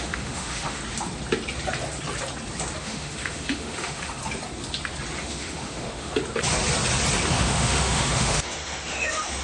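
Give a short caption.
Water dripping and splashing on a flooded tiled floor while it is bailed out with a bowl.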